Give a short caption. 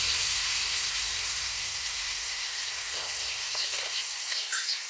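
Pork ribs frying in sauce in a hot wok: a loud, steady sizzle, with the spatula scraping and clicking against the wok as the ribs are stirred.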